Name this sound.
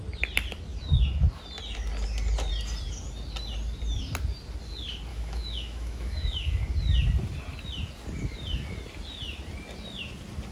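bird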